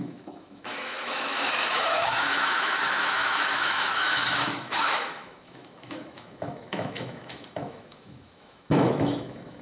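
Cordless drill with a wood bit boring through a strip of plastic: the motor spins up about half a second in, runs steadily under load for about three and a half seconds, then stops. Scattered light knocks and clicks follow, with a louder knock near the end.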